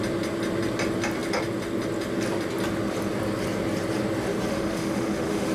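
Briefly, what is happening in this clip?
Honing machine running steadily while a piston's wrist pin bore is honed out on its spinning mandrel.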